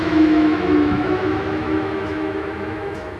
Brands Hatch GP Circuit, West Kingsdown, Longfield, UK - british superbikes 2004 ... supersports ...
british superbikes 2004 ... supersports 600s qualifying two ... one point stereo mic to minidisk ...